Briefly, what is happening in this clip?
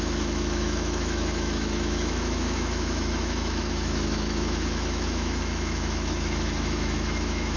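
Norwood HD36v2 band sawmill's gas engine starts and runs steadily.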